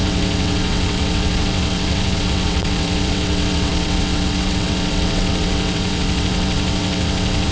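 Steady electrical mains hum with hiss from the recording system, and one faint click about two and a half seconds in.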